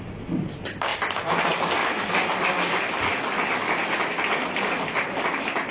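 Audience applauding: many hands clapping, starting about half a second in and running on steadily.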